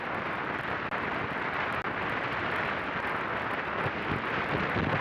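Wind noise on a boat-mounted action camera's microphone, mixed with water streaming past an A-class catamaran's hull under sail, as a loud, steady hiss. A low thump comes near the end.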